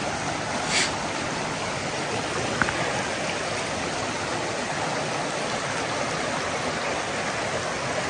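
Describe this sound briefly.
Steady rushing of a stream flowing nearby.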